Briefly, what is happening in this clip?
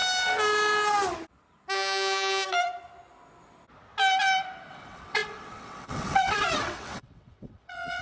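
French electric trains' horns sounding in a string of blasts.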